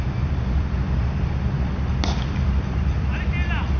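A single sharp crack of a cricket bat striking the ball, about two seconds in, over a steady low background rumble.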